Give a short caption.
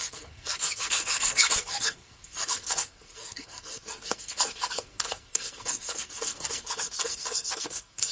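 Hand file rasping on a hammer-flattened metal fishing hook, smoothing out the hammer marks along its edge.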